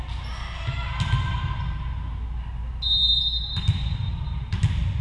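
Volleyball bounced on the hardwood gym floor a few times by the server, sharp single bounces with hall echo. About two and a half seconds in, a referee's whistle blows one steady blast lasting about a second and a half, the signal to serve.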